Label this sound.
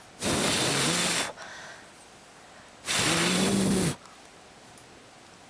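blowing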